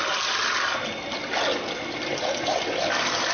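A small electric underwater thruster running submerged in a stainless steel sink, churning and splashing the water in a steady rush.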